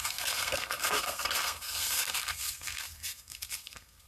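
Paper rustling and crinkling as the pages and cards of a handmade junk journal are handled, with a sharp tap about a second in. It dies down after about three seconds.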